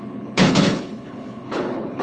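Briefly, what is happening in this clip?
Irregular sharp knocks and clanks of hand work on pipes and fittings.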